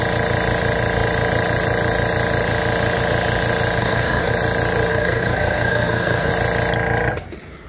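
Iwata airbrush spraying paint onto a crankbait, a steady hiss of air, with a steady motor hum beneath it; the hiss cuts off about seven seconds in and the hum stops a moment later.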